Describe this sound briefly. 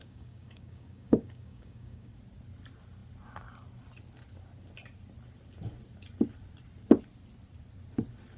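Eating with a metal fork: about a dozen sharp clicks as the fork strikes food and plate, spread unevenly, with chewing between them.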